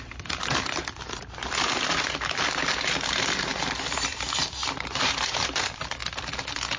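A thin plastic bag crinkling and rustling as it is handled and rummaged through.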